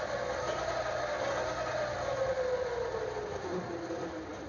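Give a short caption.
Small electric pocket bike's 250-watt motor and chain drive whining, its pitch slowly falling as it winds down.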